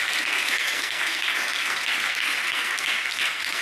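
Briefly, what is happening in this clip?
Audience applauding steadily, many hands clapping at once.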